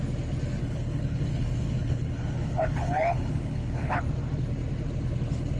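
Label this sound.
howitzer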